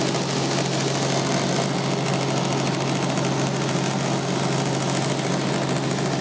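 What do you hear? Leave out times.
Helicopter cabin noise in flight: a steady low drone from the rotor and engine under a wash of rushing air noise.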